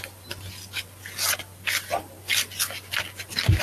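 A deck of tarot cards being handled and shuffled: a run of short, irregular papery snaps and rustles, several a second.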